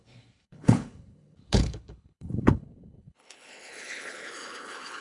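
Four heavy knocks, about a second apart. Then a steady airliner-cabin rush, a hiss with a faint thin high whine.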